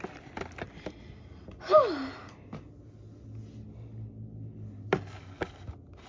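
A short voiced sigh from a girl, falling in pitch, about two seconds in. Around it come light clicks and one sharp tap a little after five seconds as toys and a box are handled on a table.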